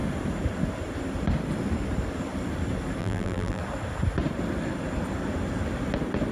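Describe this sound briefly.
Fireworks bursting overhead.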